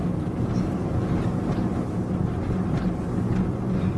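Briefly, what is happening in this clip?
Steady rumble of a moving car heard from inside the cabin: engine and road noise.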